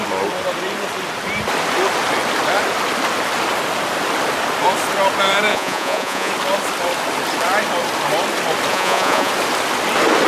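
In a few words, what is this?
stream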